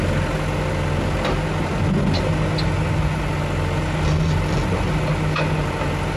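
FB110.2 backhoe loader's diesel engine running steadily as the backhoe bucket works through masonry rubble. Sharp knocks of bucket and broken masonry come about a second in and again about five seconds in.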